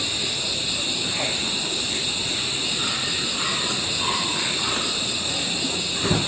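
Crickets chirring steadily, with one short soft thump near the end.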